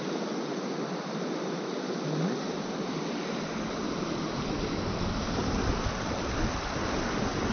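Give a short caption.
A fast mountain river rushing: a steady, even noise of flowing water, with low rumbles coming and going underneath.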